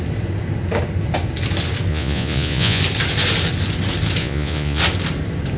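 Hunter Original ceiling fan's motor humming steadily while it runs at a low step on a variable speed control. Scattered crackles and rustles of crunchy snacks being eaten come through over it.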